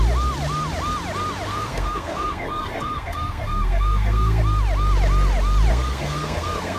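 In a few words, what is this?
siren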